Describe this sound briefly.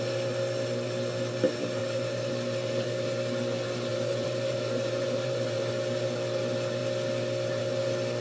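Steady hum of a small electric motor holding a few fixed pitches.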